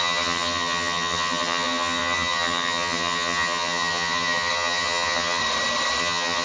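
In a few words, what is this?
electric mixer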